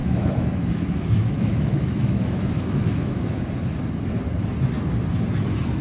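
Freight train departing, its steel-carrying wagons rolling past close by: a steady low rumble of wheels on rail with faint ticks and clicks.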